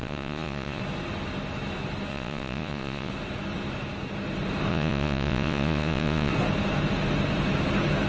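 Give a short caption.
Heavy-haulage rig's diesel engine running steadily at low revs.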